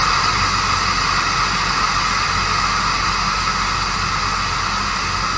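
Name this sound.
car radio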